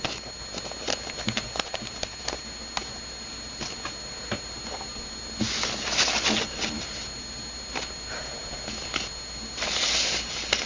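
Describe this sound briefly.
Square origami paper rustling and crinkling in irregular bursts as sonobe units are folded, creased and handled, with small clicks and taps among them.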